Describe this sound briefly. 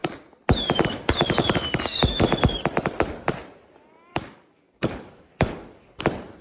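Fireworks going off at close range: rapid bangs and crackling from bursting shells.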